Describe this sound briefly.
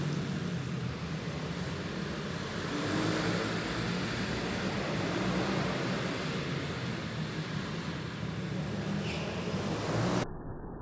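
Pit bike engines running and revving, the pitch rising as the bikes accelerate, with a few abrupt changes where clips are cut together.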